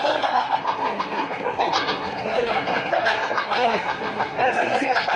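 Men's voices talking and chuckling.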